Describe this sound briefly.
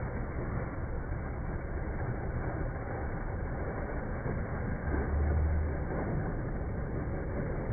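Ocean surf breaking and rushing in, heard from in the shallows at water level: a steady low rush of breaking waves and churning foam that grows a little louder as a wave washes over.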